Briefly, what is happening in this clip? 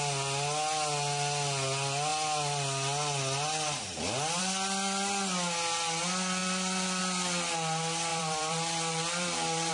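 Gasoline chainsaw cutting through a thick branch of a big sộp fig tree.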